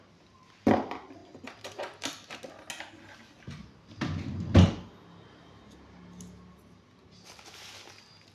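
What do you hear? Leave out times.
Plastic mailing bag crinkling and rustling as a taped parcel is handled and cut open with scissors, with scattered clicks and knocks.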